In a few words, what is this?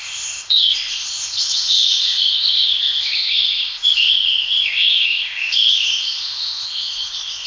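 bird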